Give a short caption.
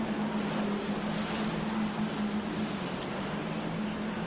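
A bank of outboard motors on a large center-console boat running at steady speed through rough inlet waves: a steady engine drone over the rush of water and breaking waves.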